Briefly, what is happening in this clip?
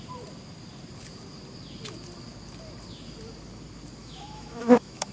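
Steady high-pitched drone of insects, with a few faint short chirps.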